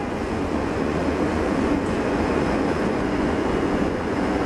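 R160 subway train running along the track, heard from on board: a loud, steady rumble of wheels and rail noise.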